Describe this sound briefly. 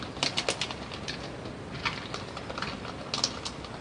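Cockatiels feeding at a plastic seed trough: faint, irregular sharp clicks of beaks cracking and husking seeds, sometimes in quick little runs.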